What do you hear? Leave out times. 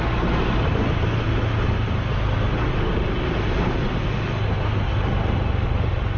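Honda Super Cub C125's single-cylinder engine and exhaust running on the move, over wind noise on the microphone.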